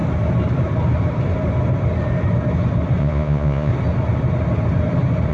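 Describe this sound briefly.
Steady low drone of a heavy-lift ship's cargo crane machinery running during a lift, with a faint steady whine above it.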